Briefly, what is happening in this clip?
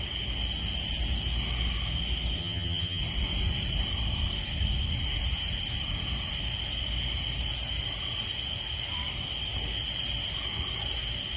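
Night insect chorus.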